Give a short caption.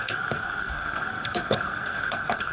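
Keys of an Elektronika MK-161 programmable calculator's keypad pressed one at a time, each keystroke a sharp click at an uneven typing pace, some in quick pairs, over a steady high background hum.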